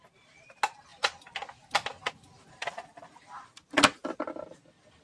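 About a dozen irregular sharp clicks and knocks from small hand work, the loudest about three and a half seconds in. Near the end comes a short animal call that rises then falls in pitch.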